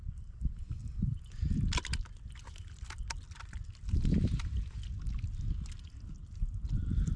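Hands groping through shallow muddy water and mud, sloshing and squelching in irregular bursts, the heaviest about three and a half seconds in.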